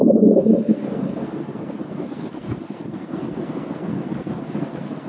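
A congregation calling out an answer together, loud for about a second and a half, then dying down to a low, steady murmur.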